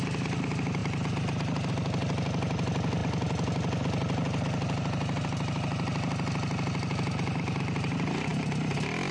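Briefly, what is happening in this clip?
A 1973 CZ 125 Sport's single-cylinder two-stroke engine running, first at a steady idle.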